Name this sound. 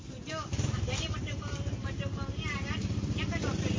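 vehicle engine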